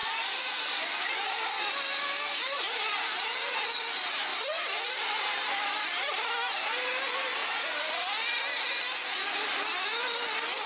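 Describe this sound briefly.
Several 1/8-scale nitro RC buggies' small glow engines racing at once, each one's high-pitched note rising and falling as it revs up and backs off around the track, the notes overlapping continuously.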